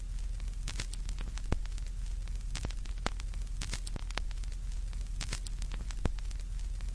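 Crackling noise: irregular sharp pops and clicks, several a second, over a steady low rumble and hiss.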